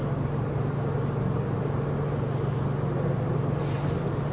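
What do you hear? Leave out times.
A steady low hum runs throughout.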